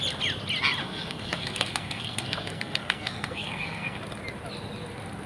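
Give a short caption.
A feeding flock of rose-ringed parakeets giving scattered short, harsh calls, with now and then a flutter of wings.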